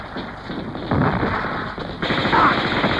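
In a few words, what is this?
gunfire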